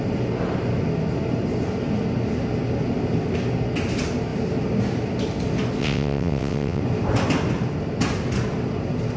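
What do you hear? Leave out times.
Steady low machine hum.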